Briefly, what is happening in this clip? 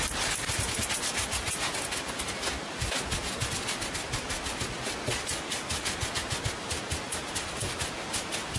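Folded paper towel dabbed repeatedly over paper tags to blot freshly applied Distress Oxide ink: a run of faint, quick pats and rustles.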